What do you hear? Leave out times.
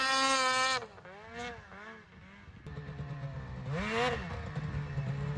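Snowmobile engine revving hard in repeated throttle bursts as the sled pulls wheelies. About seven bursts each rise sharply in pitch and fall away.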